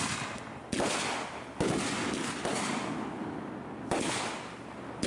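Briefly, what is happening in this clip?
Aerial fireworks bursting overhead.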